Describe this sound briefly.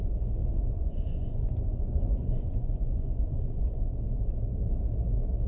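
Steady low rumble of a car's engine and tyre noise on the road, heard from inside the cabin while driving.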